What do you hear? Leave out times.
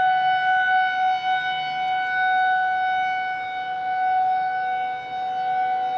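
Federal Signal 2001-SRNB rotating electromechanical siren sounding its steady alert signal for a monthly test: one unbroken tone that does not rise or fall in pitch.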